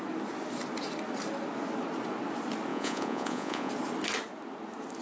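Tarot cards being shuffled and handled by hand: a run of light card flicks and riffles, with one sharper card snap about four seconds in.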